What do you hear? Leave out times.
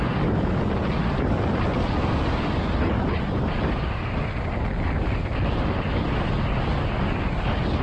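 Wind rushing over a helmet-mounted camera's microphone on a moving electric scooter.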